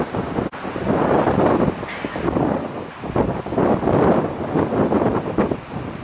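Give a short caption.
Wind blowing over the camera microphone.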